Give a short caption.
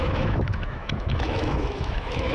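Mountain bike rolling fast over hardpacked dirt jumps: a steady rush of tyre noise and wind on the camera microphone, with scattered knocks and rattles from the bike.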